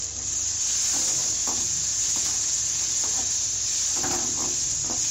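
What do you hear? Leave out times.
Chopped onions and garlic sizzling in hot oil in a metal kadai.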